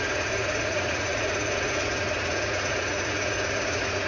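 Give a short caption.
16mm film projector running.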